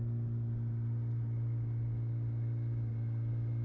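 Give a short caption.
Motor of a small wooden launch running at a steady, unchanging speed, heard from aboard the boat as it cruises.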